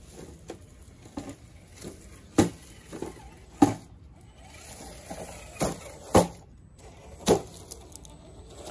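Traxxas TRX-4 RC crawler clunking down stone steps: a string of irregular sharp knocks as it drops over the ledges, over a faint steady high-pitched whine.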